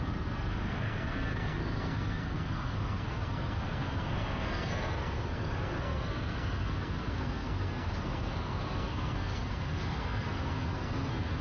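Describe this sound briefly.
Steady street traffic noise with a constant low rumble.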